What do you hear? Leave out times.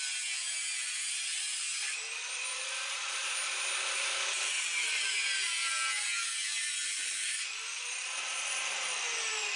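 Electric angle grinder with a cutting disc cutting through an old steel exhaust pipe.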